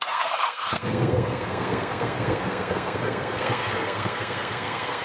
Sound effects > Vehicles
1960s Bentley Engine Start Up
the sound of a door closing and engine stating on a 1960s Bentley
automobile, vehicle, engine, drive, car, ignition, start